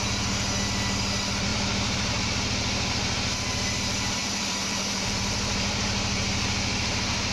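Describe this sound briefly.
Band sawmill running steadily, its vertical band-saw blade ripping boards of wadang wood as they are fed through: a constant machine hum under the hiss and rasp of the cut.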